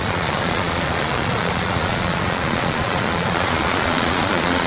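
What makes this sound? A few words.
waterfall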